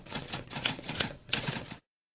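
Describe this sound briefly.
Typewriter keys clacking in a rapid run of keystrokes.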